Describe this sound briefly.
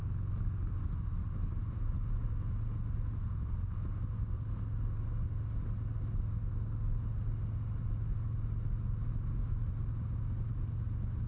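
Harley-Davidson Heritage 114 Softail's V-twin engine running steadily at freeway cruising speed, with wind and road noise.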